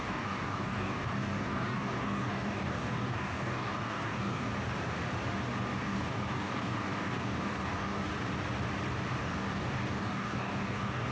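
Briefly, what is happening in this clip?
850 kW Francis water turbine and its generator running steadily under load: an even, loud machine hum with a steady high whine over it.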